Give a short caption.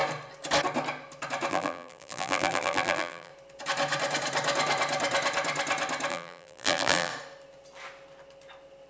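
A 3/4-inch bowl gouge, held in a scraping position, cutting the outside of a spinning natural-edge bowl blank on a Robust wood lathe.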